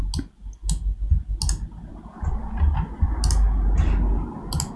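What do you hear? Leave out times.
Computer mouse clicking as structural members are selected in a 3D modelling program: about a dozen sharp single clicks at irregular intervals, over a low steady hum.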